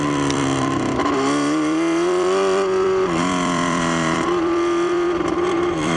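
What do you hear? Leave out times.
A 1000cc midget race car's engine heard from on board at racing speed.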